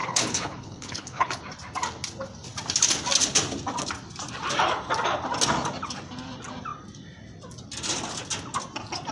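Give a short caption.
Aseel chickens clucking, with many short sharp clicks and knocks scattered through.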